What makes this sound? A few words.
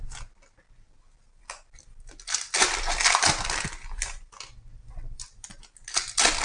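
foil wrapper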